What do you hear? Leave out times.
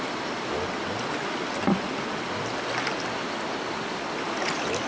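Steady rush of flowing water, with a few brief knocks.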